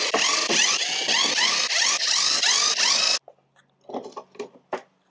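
Cordless drill running, backing a drywall screw out of a plywood crate lid, with a fast repeating rasp. It cuts off suddenly about three and a half seconds in, followed by a few light knocks and clicks.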